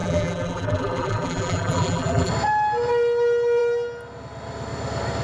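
Irish Rail 071 class diesel locomotive's engine running with a steady low drone and a faint, slowly rising high whine. About two and a half seconds in, a train horn sounds loudly: a brief higher note, then a lower note held for about a second. A short, high-pitched whistle tone starts near the end.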